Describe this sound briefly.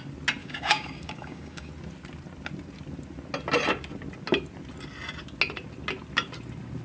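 Open wood fire crackling with scattered sharp pops.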